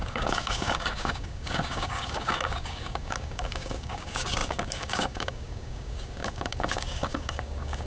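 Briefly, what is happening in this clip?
Handling noise of a camera being moved and set down on a car's fender: irregular clicks, taps and scraping.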